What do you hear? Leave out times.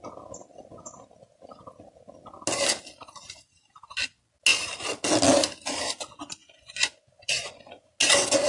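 Metal ladle scraping and clanking against an aluminium cooking pot as boiling bamboo shoots are stirred, in several bursts separated by quieter pauses.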